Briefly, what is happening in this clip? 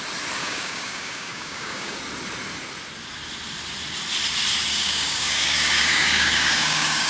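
Wind buffeting the microphone over floodwater and breaking surf.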